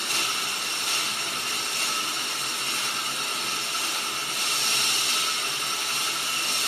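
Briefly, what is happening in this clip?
The cutting reel of a Toro GreensMaster Flex 21 greens mower, spun backwards by an electric drill, grinds against the bed knife through lapping compound.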